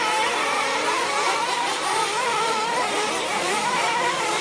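Several nitro-powered 1/8-scale RC truggy engines racing, their high-pitched whine overlapping and rising and falling as the trucks accelerate and brake around the track.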